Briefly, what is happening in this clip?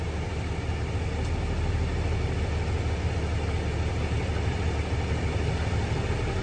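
Hino L6 truck's diesel engine running steadily near idle, heard from inside the cab, while its air compressor builds pressure in the brake tanks toward governor cut-out.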